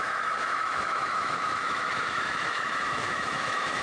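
Large-scale model freight train running on the layout's track: a steady, unchanging whine over a rolling, rattling noise.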